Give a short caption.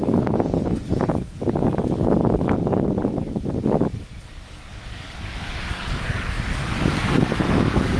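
Wind buffeting the microphone of a camera riding on a bicycle, with motor traffic passing close by. In the first part an engine hums steadily as a vehicle goes by with a whoosh.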